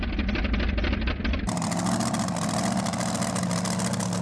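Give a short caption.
Supercharged V8 engine of a mini-rod pulling tractor idling with a rapid, lumpy firing beat.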